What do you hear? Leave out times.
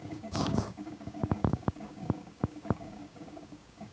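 Teknic ClearPath DC servo motor under load, holding its position against a hand pushing the ball-screw carriage.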